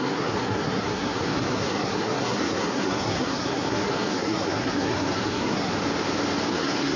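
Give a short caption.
Surf breaking and washing in steadily.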